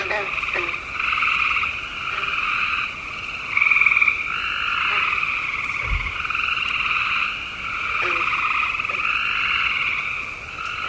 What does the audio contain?
Several different species of frogs croaking and singing on a pond in central Wisconsin in June. Two clips stitched together smoothly so you shouldn't be able to hear where they are joined. Recorded with a Tascam DR-40.
toads, lake, amphibians, frogs, pond, wetland, swamp, wisconsin